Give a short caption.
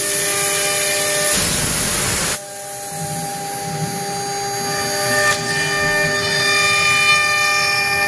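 CNC router spindle running with a steady high whine while its bit routes letters into a wooden board.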